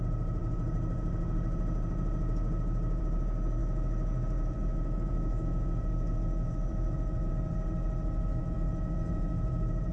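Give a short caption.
Helicopter in flight, its main rotor making a rapid, even chop over a low drone, with a steady high whine from the drivetrain running throughout.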